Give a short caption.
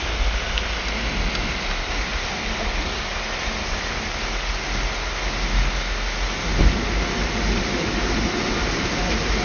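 Engine and tyre noise of a moving vehicle on a wet road, heard from inside the vehicle.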